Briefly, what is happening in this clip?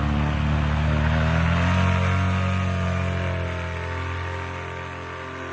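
Vittorazi Moster 185 two-stroke paramotor engine and propeller at low throttle.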